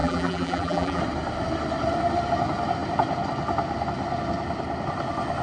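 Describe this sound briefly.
Diesel engines of a bulldozer and dump truck at work, running steadily.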